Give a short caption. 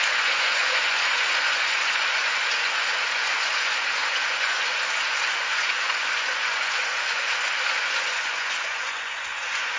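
Rain falling.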